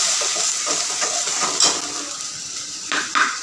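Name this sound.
frying food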